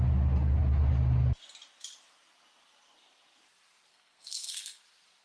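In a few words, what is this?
garlic press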